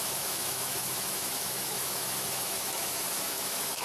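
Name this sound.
frying food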